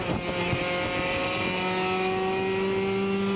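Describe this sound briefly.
Drift car's engine held at high, near-steady revs through a long slide, heard from inside the caged cabin, with tyres squealing.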